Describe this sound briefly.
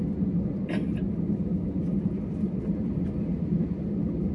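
Steady cabin drone of an Airbus A320 taxiing on the ground, heard from a window seat: engine and air-system noise with low rumble, the level holding even.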